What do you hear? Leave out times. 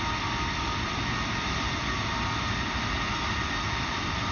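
Rolls-Royce Trent 895 turbofan on a Boeing 777 held at high power during a ground engine run: a steady, loud jet rush with several steady whining tones over it.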